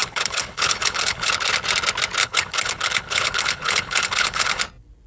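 A rapid, uneven run of sharp clicks, about eight to ten a second, that stops abruptly about four and a half seconds in; one faint click follows near the end.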